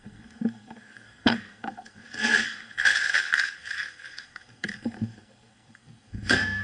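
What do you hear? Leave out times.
Sheets of paper being crumpled into balls, crinkling in several bursts.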